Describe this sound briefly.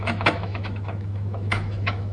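Irregular clicks and small knocks of a screwdriver turning the heatsink retaining screws down onto the processor in a desktop PC's metal case, over a steady low hum.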